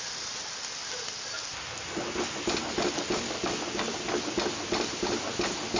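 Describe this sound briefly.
Indian mackerel frying in a shallow metal pan, sizzling steadily.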